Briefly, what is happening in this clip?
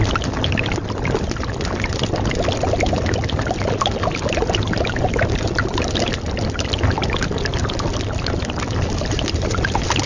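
A steady sound of pouring or running water, with many small crackles.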